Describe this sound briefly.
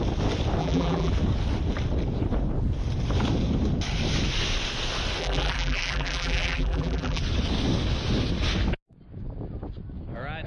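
Strong wind buffeting the microphone of a body-worn action camera: a loud, steady rush.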